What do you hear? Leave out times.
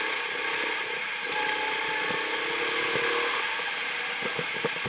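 Go-kart engine heard from the driver's seat while lapping, its pitch climbing on the straights and dropping off into the corners again and again.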